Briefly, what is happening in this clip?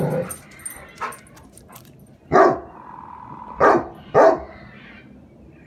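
Dog barking: five short barks.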